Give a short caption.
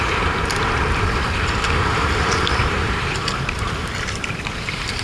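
Kayak paddling: the paddle blades dip and splash in steady strokes and water washes along the hull, with scattered light ticks and drips.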